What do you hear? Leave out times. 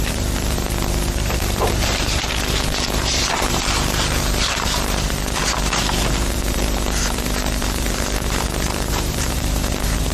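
Steady mains hum and hiss of an old television soundtrack.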